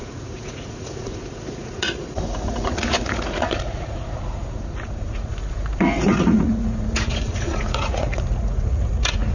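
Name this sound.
cooking pot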